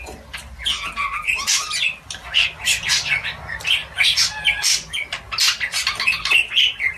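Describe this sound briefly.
Budgerigar warbling and chattering.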